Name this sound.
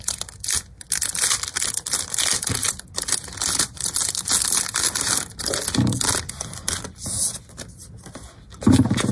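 packaging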